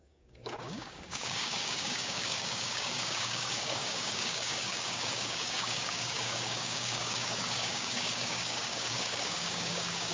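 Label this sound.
sump pump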